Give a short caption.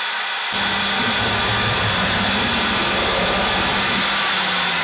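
Vacuum cleaner running steadily, its hose nozzle sucking MDF dust and chips out of a freshly routed groove.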